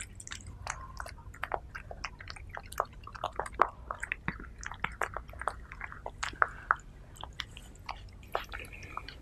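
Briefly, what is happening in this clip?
Two cats eating raw minced meat, close-miked: a continuous run of wet chewing smacks and clicks.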